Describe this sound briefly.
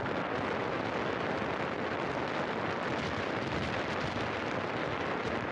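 Steady rush of wind on the microphone, mixed with road noise from a moving vehicle.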